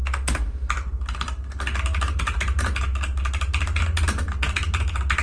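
Typing on a computer keyboard: a quick, irregular run of keystrokes over a steady low hum.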